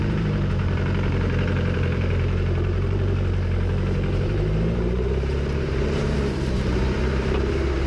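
Land Rover Defender engine running at low revs as the truck crawls slowly off-road, the engine note rising and falling slightly a little past the middle.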